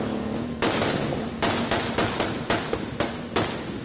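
BMW E46 coupe's exhaust firing a rapid string of loud pops and bangs, about ten in three and a half seconds, over the engine's running note.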